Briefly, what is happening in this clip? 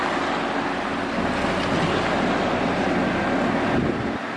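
Motor grader's diesel engine running steadily under load as the grader spreads gravel.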